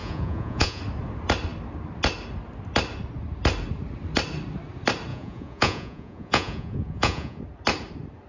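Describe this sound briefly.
Hand hammer forging a red-hot steel knife blade on a piece of railway rail used as an anvil.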